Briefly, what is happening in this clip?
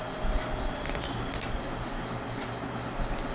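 Chopped onions tipped from a bowl into a pot, with a soft rustle and a few light clicks.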